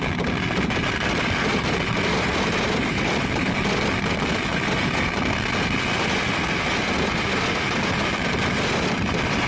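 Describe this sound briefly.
Kerala temple-festival fireworks (vedikkettu): a continuous barrage of firecracker and aerial shell explosions so rapid that they merge into one loud, unbroken noise.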